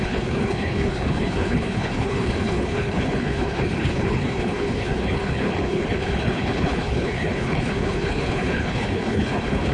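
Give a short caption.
Coal hopper cars of a freight train rolling past at close range: a steady, loud rumble of steel wheels on the rails, with steady high-pitched wheel squeal ringing over it.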